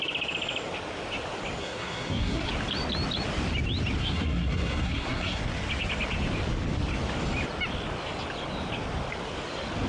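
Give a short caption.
Wind gusting on the microphone several times, as a low rumble. Between and over the gusts, birds give short high chirps in quick runs.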